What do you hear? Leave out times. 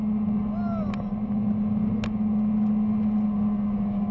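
Honda S2000's four-cylinder engine droning steadily at speed with the top down.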